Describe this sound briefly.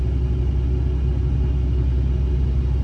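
Combine harvester's diesel engine running steadily: a loud, unbroken low rumble with a constant hum, holding at one speed throughout.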